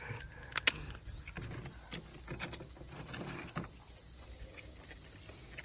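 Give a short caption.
Steady high-pitched drone of insects, with a few light clicks of chopsticks against bowls.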